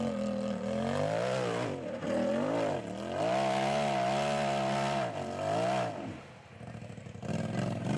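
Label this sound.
race buggy engine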